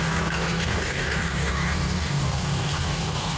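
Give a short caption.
Submersible pump running steadily as it drains the nursery pond down to a 40 cm water level: a low, even motor hum with a wash of moving water.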